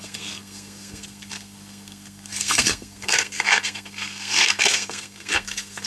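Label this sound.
scissors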